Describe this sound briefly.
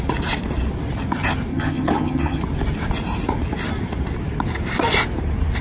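Tennis rally.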